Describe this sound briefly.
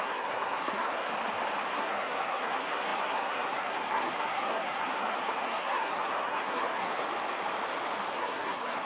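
Small rocky stream rushing and splashing over boulders, a steady even rush of water that eases off a little in the later part.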